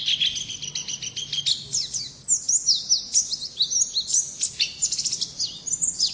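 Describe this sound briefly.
White-eye (Zosterops) singing: a continuous, fast run of high chirps and twitters with hardly a pause.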